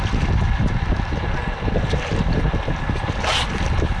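Wind buffeting the microphone, with a hooked hybrid striped bass splashing at the surface as it is brought to the landing net; one brief, sharper splash about three and a half seconds in.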